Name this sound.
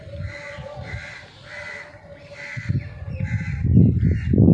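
crow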